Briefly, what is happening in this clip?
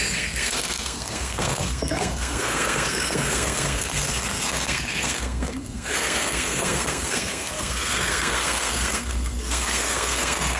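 Freshly picked green tea leaves rustling and crinkling as they are spread out by hand on a cloth, in uneven swells, with a couple of light clicks early on.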